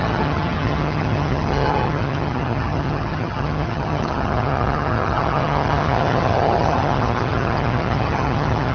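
City road traffic at a busy intersection: a steady rumble of cars driving through. About one and a half seconds in, a vehicle horn gives one short toot.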